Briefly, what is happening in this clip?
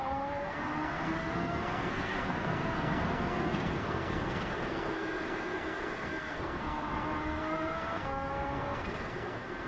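Kawasaki Ninja H2's supercharged inline-four engine accelerating hard under full throttle.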